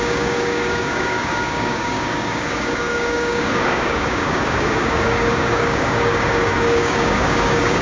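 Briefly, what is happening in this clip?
Automatic car wash tunnel machinery running: a steady hum of motors and conveyor with a few held tones.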